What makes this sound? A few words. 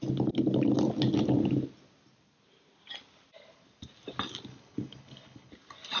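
hand mixer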